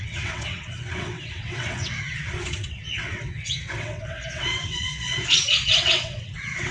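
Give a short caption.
A flock of mynas chirping and calling as they feed.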